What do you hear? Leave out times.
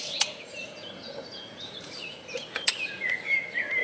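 Several small birds singing and chirping, short twittering phrases one after another.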